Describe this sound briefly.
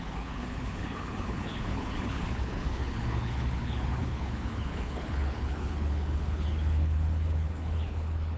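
Street traffic: road vehicles passing.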